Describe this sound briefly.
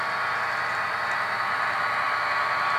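HO scale model diesel locomotive running along the layout track: a steady whirring hiss from its motor, gearing and wheels.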